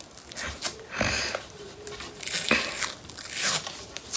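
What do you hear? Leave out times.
White hockey tape being pulled off its roll and wound around the knob end of a hockey stick, in short, irregular rasping pulls.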